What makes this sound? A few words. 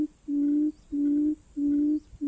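quail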